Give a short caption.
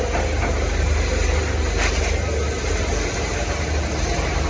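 Gas cutting torch hissing steadily as it burns through the steel arch of an old truck body, over a steady low rumble.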